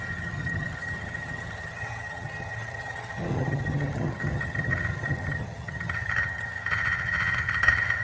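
Experimental electroacoustic sound art: a steady high tone over a low drone, with a sudden low rumbling swell about three seconds in and a louder, grainy, flickering texture building near the end.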